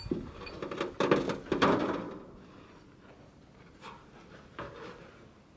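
Bent scrap sheet-metal panel being carried and dumped onto a scrap pile: a few clattering, scraping knocks about a second and a half to two seconds in, then a few small knocks.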